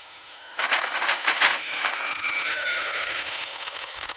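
Cordless impact driver running down the outer-cover bolts on a skid-steer track drive motor. Its motor whines from about a second in, with rapid hammering from about two seconds in, and stops near the end.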